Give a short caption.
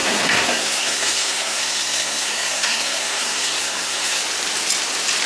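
An R160B subway train pulling out of the station and running away down the track.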